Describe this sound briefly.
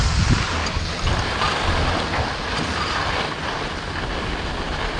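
Wind rushing over the microphone with the hiss of skis sliding over snow during a downhill ski run.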